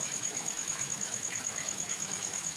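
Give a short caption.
Small wood fire burning on the ground, giving a couple of sharp pops from the burning logs over an even hiss. A steady high-pitched whine runs throughout.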